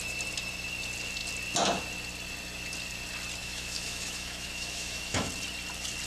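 Running water rinsing a freshly resurfaced brake rotor over a bucket, with a steady high-pitched tone in the flow. Two sharp knocks cut through it, the louder about one and a half seconds in and another about five seconds in.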